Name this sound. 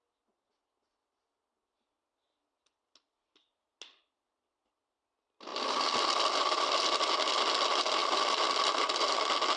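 blender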